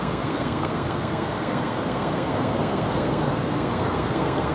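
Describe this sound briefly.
Steady rushing of ocean surf breaking along the shore.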